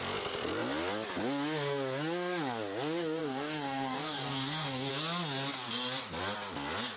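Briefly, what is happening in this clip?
Husqvarna two-stroke enduro dirt bike revving hard on a climb, the engine pitch swinging up and down again and again as the throttle is worked on and off.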